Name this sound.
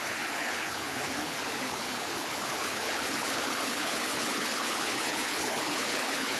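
stream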